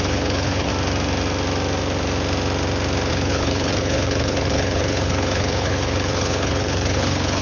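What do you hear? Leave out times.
SLS-class bus's diesel engine idling steadily with a loud rattle, heard from inside the passenger saloon. Its exhaust is described as slightly burst.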